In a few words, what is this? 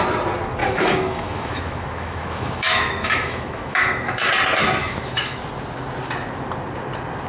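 knocks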